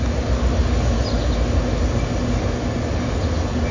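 Diesel freight locomotive approaching under power, a steady low engine rumble with a constant hum.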